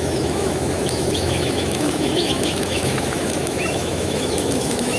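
Small birds chirping now and then over a steady low rushing background.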